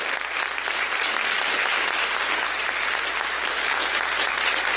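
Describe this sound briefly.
Audience applauding: dense, steady clapping with single sharp claps standing out.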